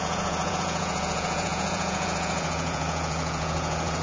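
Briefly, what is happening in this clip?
Diesel engine of a Kobelco Yutani YS-750-2 tracked excavator running steadily.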